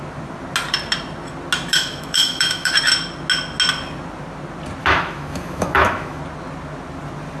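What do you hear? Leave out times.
Metal spoon and glass bowl clinking and tapping against a steel cooking pot as thick yogurt is scraped out of the bowl: two quick runs of light, ringing clinks.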